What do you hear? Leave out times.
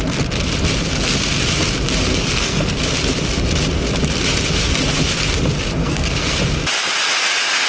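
Heavy hurricane rain pouring down in a steady hiss.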